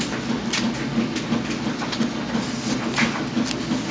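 Paper and card pages of a handmade journal being turned and handled, with brief crisp rustles and flicks every second or so over a steady low hum.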